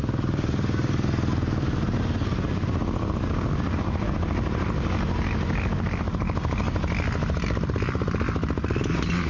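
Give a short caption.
Quad bike (ATV) engine running steadily and loudly.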